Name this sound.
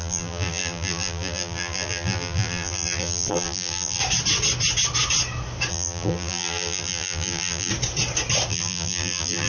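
marker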